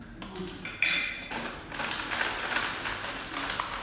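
Food packaging and containers being unpacked onto a tray table: a sharp clink with a brief ring about a second in, then rustling and light knocks of plastic bags and tubs.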